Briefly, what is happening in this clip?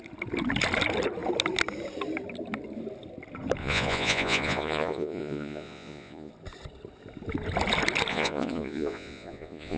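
A scuba diver breathing through a regulator, heard underwater through a head-mounted camera housing.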